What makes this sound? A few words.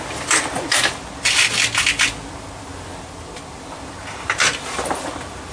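air rifle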